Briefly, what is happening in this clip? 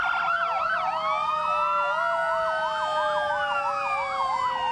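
Several fire truck sirens sounding together. Wail sweeps rise and fall over and over, with bursts of fast yelp, over one long tone that falls slowly through the whole stretch.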